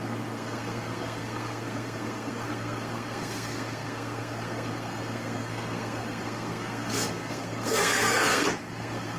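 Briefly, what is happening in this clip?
Steady low machine hum in the workshop.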